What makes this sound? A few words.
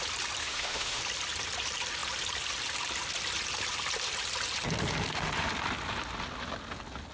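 stream, whistling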